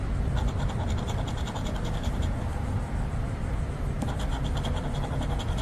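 A metal coin scratching the coating off a paper scratch-off lottery ticket in quick, rapid rasping strokes, with a short lull a little past halfway.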